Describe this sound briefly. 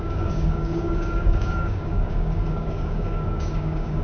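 Cabin of a LiAZ-6274 battery-electric bus under way: a steady rumble of tyres and body with a faint whine from the electric drive that rises and falls.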